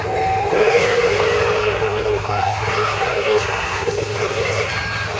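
Electric drive motor and gears of a Huina 583 radio-controlled wheel loader whining in short spurts as it drives over gravel.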